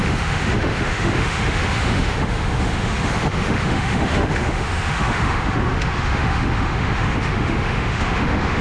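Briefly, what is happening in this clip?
Steady heavy wind rush buffeting an action-camera microphone on a road bike riding in a pack at about 26 mph.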